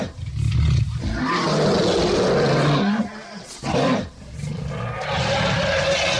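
Male lion roaring in a bout of deep, drawn-out calls, with a short, loudest call about three and a half seconds in.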